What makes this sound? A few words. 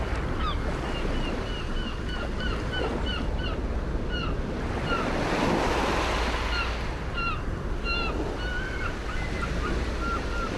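sea waves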